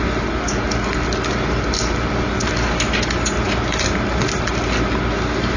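Shell-on shrimp being peeled by hand: scattered small, sharp crackles and clicks of the shells breaking, with wet chewing, over a steady low hum.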